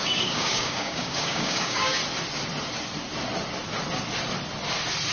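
Pressure washer spraying a jet of water onto a motorcycle's engine, exhaust and rear wheel: a continuous hiss of spray that swells and eases as the jet moves over different parts, over a steady low hum.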